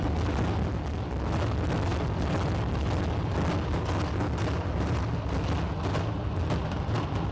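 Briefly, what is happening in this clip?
Stadium implosion: demolition charges firing in a rapid, continuous crackle of detonations over a deep rumble as the concrete structure collapses.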